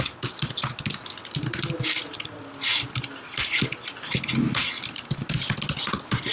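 Typing on a computer keyboard: irregular bursts of key clicks as a line of code is entered.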